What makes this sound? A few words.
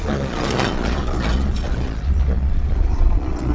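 gate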